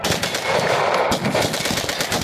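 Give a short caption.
Fully automatic gunfire: rapid bursts from several different machine guns and submachine guns fired one after another, with short breaks between shooters.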